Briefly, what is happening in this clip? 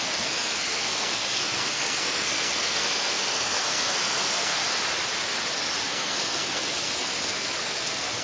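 Shallow river running over flat rock slabs, a steady even rush of water.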